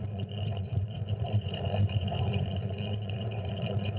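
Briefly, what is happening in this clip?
Steady wind rush and road rumble picked up by a GoPro mounted on the handlebars of a moving fixed-gear bicycle.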